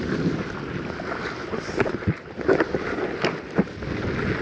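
Water rushing and splashing along the hull of a sit-on-top kayak under sail, with wind buffeting the microphone. A few short sharp sounds stand out in the middle.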